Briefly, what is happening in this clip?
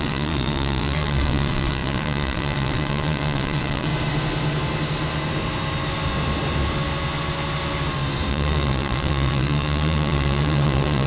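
WLtoys toy quadcopter's small electric motors and propellers whining loudly, heard up close from its own onboard camera.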